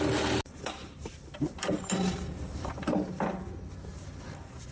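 A drill press running as it bores into a square ebony blank, cut off abruptly under a second in. After that come a few light knocks and clicks as the blank is handled on the wood lathe.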